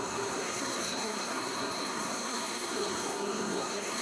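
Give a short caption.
Marui concrete cylinder end grinder running on automatic feed, its grinding disc working across the ends of three 4x8-inch concrete cylinders: a steady, even grinding with a constant machine hum.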